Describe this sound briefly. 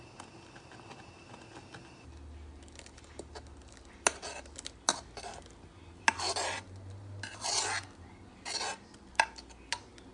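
A metal spoon stirring and scraping in a stainless steel saucepan of oatmeal: rasping strokes with sharp clinks against the pot.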